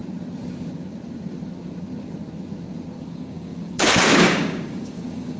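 A single 9mm shot from a Beretta CX4 Storm carbine about three and a half seconds in, with a short echo off the indoor range's walls. A steady low hum runs underneath.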